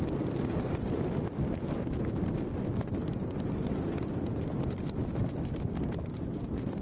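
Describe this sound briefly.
Wind buffeting a GoPro camera's microphone.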